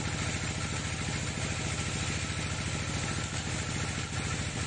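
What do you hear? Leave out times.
An engine running steadily at a constant speed, with a heavy low hum.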